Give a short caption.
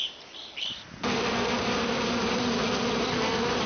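Honeybee colony buzzing at the entrances of wooden hive boxes.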